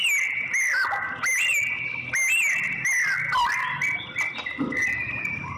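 White-rumped shama singing: a phrase of whistled notes that rise and then fall, repeated three times about a second apart over a held high note, then a run of steadier whistles near the end.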